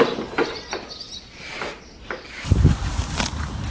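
A series of short knocks and scuffs about every half second, then from near three seconds in a steady low rumble of wind on the microphone.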